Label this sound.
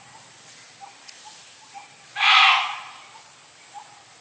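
animal call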